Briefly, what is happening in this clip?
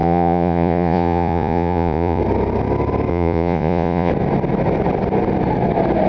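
Racing go-kart's motor heard onboard, its pitch rising as it accelerates out of corners and falling as it slows into them, over and over through a lap.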